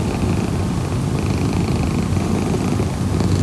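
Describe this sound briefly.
Domestic orange-and-white cat purring faintly and steadily as it rests.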